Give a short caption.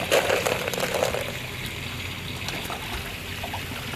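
Steady trickling water in a hatchery pond, with fish splashing at the surface in short bursts as they feed.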